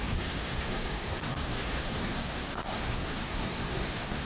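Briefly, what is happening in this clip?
A handful of light, scattered clicks from a computer mouse.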